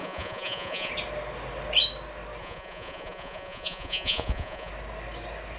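Rosy-faced lovebird giving about five short, sharp chirps: one about a second in, the loudest about two seconds in, and three close together around four seconds.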